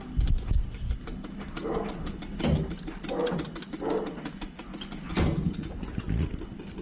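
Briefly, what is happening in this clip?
Wire whisk beating thickening cornmeal polenta in a small metal saucepan: a fast, continuous run of scraping clicks, with a few louder knocks of the whisk against the pan.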